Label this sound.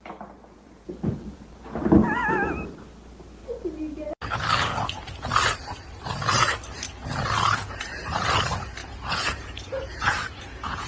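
dog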